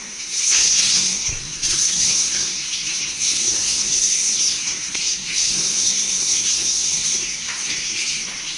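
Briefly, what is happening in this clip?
Water running from a bathroom sink tap while hands cup it to rinse a face mask off the face.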